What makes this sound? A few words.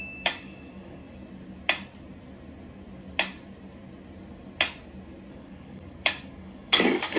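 metronome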